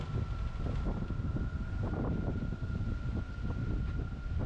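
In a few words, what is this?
wind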